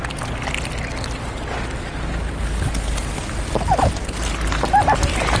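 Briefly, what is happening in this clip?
Ducks dabbling their bills in slushy, ice-filled water, with small sloshing and dribbling splashes.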